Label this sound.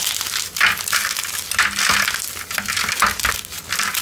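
gym chalk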